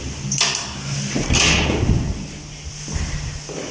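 A door in a tiled entrance hall being handled: a click, then a louder clack with a dull thud about one and a half seconds in, and a faint knock near the end.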